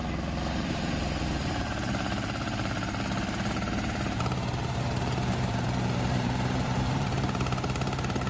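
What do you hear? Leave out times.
Small diesel tractor engines running.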